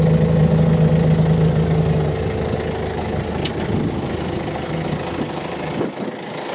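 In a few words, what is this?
forklift engine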